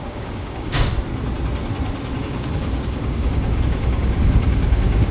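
Ride inside a city bus: a short hiss of released compressed air from the bus's air system about a second in, then the bus engine's low rumble growing louder as it pulls away, dropping off sharply just before the end.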